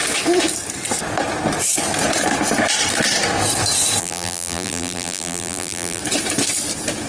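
Plastic and metal clicks and knocks from a Britax stroller frame being handled as an infant car seat is lowered onto it and latched in. The sharpest click comes about three seconds in, as the seat locks onto the frame.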